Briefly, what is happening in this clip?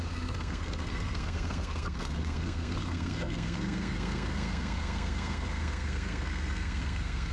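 Adventure motorcycle engine running as it is ridden down a rocky dirt track, over steady wind and tyre noise.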